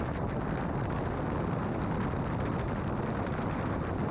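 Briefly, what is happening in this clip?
Steady wind rush over the microphone of a sport motorcycle riding along a highway, with the bike's engine and tyre noise underneath.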